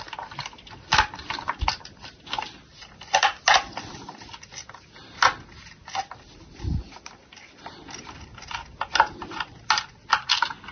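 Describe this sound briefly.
Small screwdriver working the screws out of a plastic TS-836 plug-in watt meter case: scattered light clicks and scrapes.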